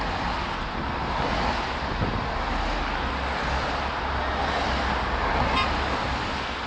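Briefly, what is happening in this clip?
A procession of team support cars passing close by one after another, with steady engine and tyre noise.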